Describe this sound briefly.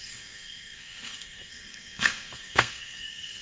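Steady high insect chorus of a tropical bamboo forest.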